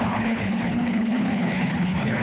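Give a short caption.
A field of methanol-fuelled speedway race cars lapping a dirt oval. Several engines sound at once, rising and falling in pitch as they power down the straights and ease off into the turns.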